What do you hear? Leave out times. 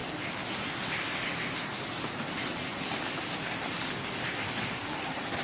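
Steady hiss of rain falling, with a few sharp crackles of bubble wrap being handled around the box.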